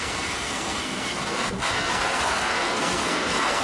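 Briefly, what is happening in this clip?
Kintetsu 1400-series and 2410-series six-car electric train pulling away from the platform and gathering speed past close by, its running noise steadily growing louder.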